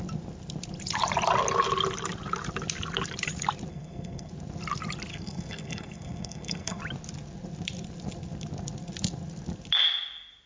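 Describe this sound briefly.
Water trickling and dripping over a low steady rumble.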